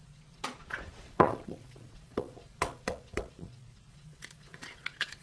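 A hen's egg being cracked and opened: a series of faint taps and knocks, then a quick cluster of small crackling clicks near the end.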